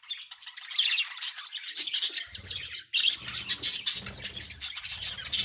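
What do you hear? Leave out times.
Budgerigars chattering and squawking, many birds at once, in a continuous dense chatter of high chirps.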